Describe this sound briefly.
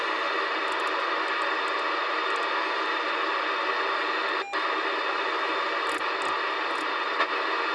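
AOR AR8600 receiver hissing steadily in AM mode, its audio filled with the broadband noise of a homebrew RF noise generator fed into its antenna input.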